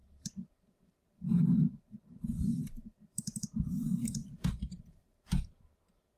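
Computer mouse clicking several times, with low rustling handling noise in between; the sharpest click comes about five seconds in.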